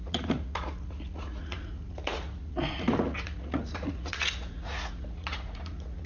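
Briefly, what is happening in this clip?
Cooked lobster shell cracking and snapping as legs and shell pieces are broken off by hand: a string of sharp, irregular clicks and crunches.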